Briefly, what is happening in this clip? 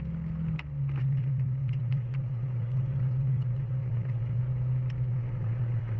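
Side-by-side UTV engine running at low speed as the machine rolls across gravel, with stones crunching and ticking under the tyres.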